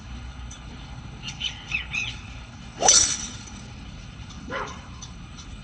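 A single sharp crack of a golf club striking the ball, about two and a half seconds in and by far the loudest sound, with birds chirping around it.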